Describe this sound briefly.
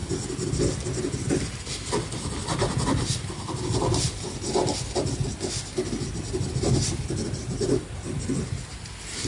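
Handwriting on paper: faint, irregular scratching strokes of a pen moving across the page.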